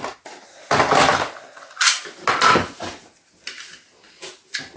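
Knocks and clatter of plastic toy-blaster parts and cardboard boxes being handled on a table, in separate bursts: the loudest about a second in and again about two and a half seconds in, then a few smaller clicks.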